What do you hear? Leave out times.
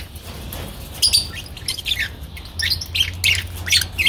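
A colony of lovebirds chattering: many short, sharp, high-pitched chirps and shrieks overlapping in irregular bursts.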